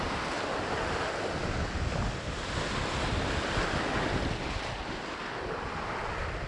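Sea waves breaking and washing over a rocky shore ledge close by, with wind rumbling on the microphone.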